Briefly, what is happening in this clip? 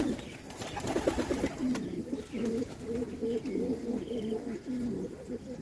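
A flock of fancy pigeons cooing, many low wavering coos overlapping without a break, with a few brief sharp rustles or flutters among them.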